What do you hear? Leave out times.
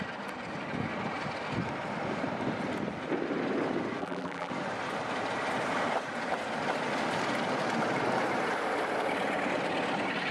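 Class 47 diesel locomotive 47580 hauling a train of coaches.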